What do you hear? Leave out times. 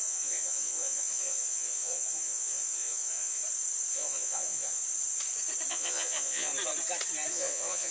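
Steady, high-pitched drone of rainforest insects, with people talking indistinctly now and then.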